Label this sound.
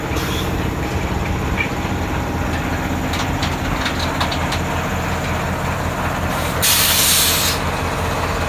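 packing machine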